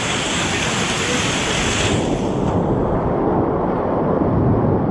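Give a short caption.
Whitewater rapids rushing and churning around the kayak, loud and steady.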